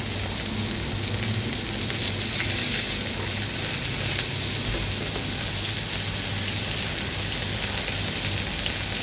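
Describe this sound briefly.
Pork slices sizzling on an electric grill pan: a steady frying hiss.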